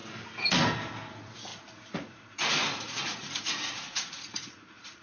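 Oven door pulled open, dropping to its stop with a loud clunk under a second in. A foil-covered Pyrex baking dish is then pushed onto the metal oven rack with a scraping rattle lasting about two seconds.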